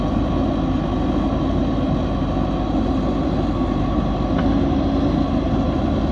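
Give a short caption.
JCB backhoe loader's diesel engine running steadily while the backhoe arm digs and swings soil into a tipper truck: an even drone with a faint high whine.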